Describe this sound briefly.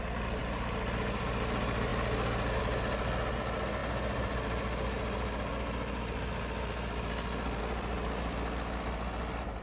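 Diesel engines of a T-40 and a Belarus MTZ-82 tractor running steadily under load as the tractors push through deep snow.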